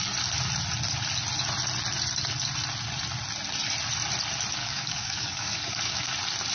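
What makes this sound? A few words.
frying oil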